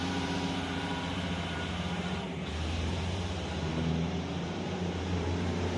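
Diesel multiple-unit train passing close by, its underfloor diesel engines running with a loud, steady low drone that steps up in pitch about two seconds in.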